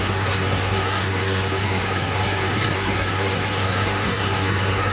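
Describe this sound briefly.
Ursus C-360 3P tractor's three-cylinder Perkins diesel engine running steadily as the tractor drives across a field, heard from the driver's seat with a constant low drone.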